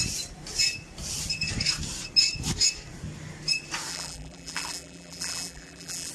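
Short, irregular scraping strokes of a hand tool on the concrete floor of an emptied water tank as settled silt is cleared out, with a few light metallic clinks in the first half. The strokes grow fainter in the second half.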